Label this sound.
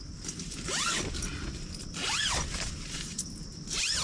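zipper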